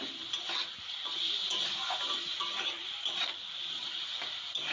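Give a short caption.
Spatula scraping and stirring olive pickle in a kadai of hot mustard oil.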